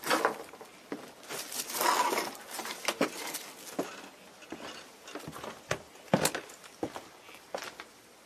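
Footsteps crunching and scuffing over loose rubble, with irregular clicks and knocks. The longest scrapes come about half a second and one and a half seconds in, and the sharpest knock about six seconds in.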